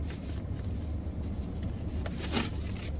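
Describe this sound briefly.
Peugeot Boxer van's diesel engine idling steadily, heard from inside the cab, with a few short knocks and rustles of things being handled.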